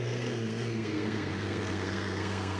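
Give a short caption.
Diesel engine of a blue pulling tractor at full load, dragging the weight sled. Its steady note slowly sinks in pitch as the sled bogs the engine down.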